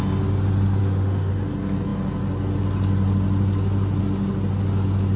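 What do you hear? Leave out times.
Lawn mower engine running steadily as it crosses the lawn.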